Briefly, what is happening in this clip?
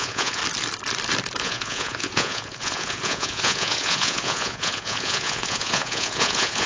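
Clear plastic bag crinkling and rustling almost without let-up as hands pull it open and off a foot pedal.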